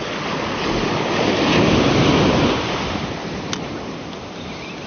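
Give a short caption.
Small waves breaking close by and washing up a sandy beach.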